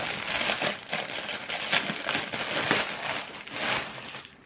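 Clear plastic poly mailer bag crinkling and rustling as clothes are pulled out of it: a continuous run of crackles that dies down near the end.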